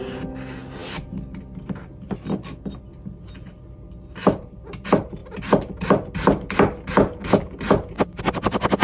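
Kitchen knife chopping food on a cutting board: a short rustle of handling near the start, then evenly spaced knife strokes about two to three a second that speed up near the end.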